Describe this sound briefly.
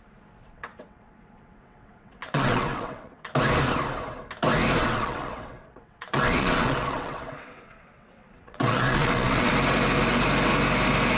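A few light clicks and clatters.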